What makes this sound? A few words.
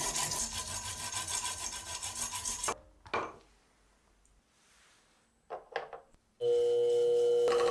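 saw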